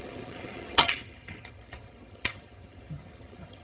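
Snooker balls clicking during a shot. About a second in comes a sharp click as the cue ball is struck and meets the ball beside it, the loudest sound; a second sharp click of ball on ball follows about a second and a half later, then a soft knock.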